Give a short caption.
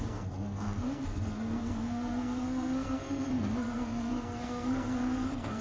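Rally car engine heard from inside the cockpit, driven hard on a stage: the revs climb and drop again and again through gear changes and braking, with a few deeper dips where the car slows for corners.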